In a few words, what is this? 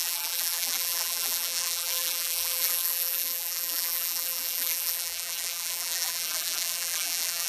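angle grinder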